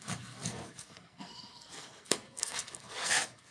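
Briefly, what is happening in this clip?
A small knife slicing and scraping through the packing tape and cardboard of a delivery parcel, with the box rustling as it is turned: a run of short, sharp scrapes.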